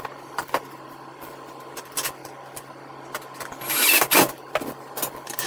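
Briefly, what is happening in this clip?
Intermittent clicks, scrapes and rattles of hand tools and hard plastic as a pickup's third brake light housing is fitted and bolted onto the cab roof.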